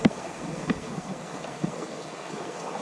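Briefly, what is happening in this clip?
River water running over a shallow, rippled riffle.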